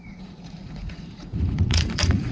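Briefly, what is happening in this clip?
Hands working at a spruce trunk's bark: quick, even scratching strokes.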